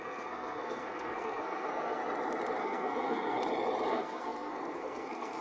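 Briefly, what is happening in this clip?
HG P408 1/10-scale RC Humvee crawler driving over dirt and dry leaf litter: the whine of its 550 brushed electric motor and gear train, with crackling of leaves and twigs under the tyres.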